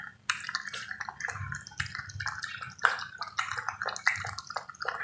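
A puppy eating soft, wet rice from a plastic tub: faint, quick wet smacking and lapping clicks, starting about half a second in.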